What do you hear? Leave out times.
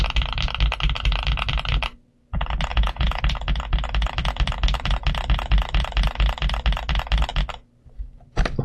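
Fast typing on a GMK67S mechanical keyboard with Gateron Ultra Glory Pro Yellow switches and Womier double-shot PBT keycaps.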